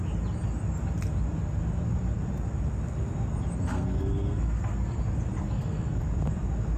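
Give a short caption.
Open-air ambience: a steady low rumble with faint, scattered chirps of small birds flying overhead.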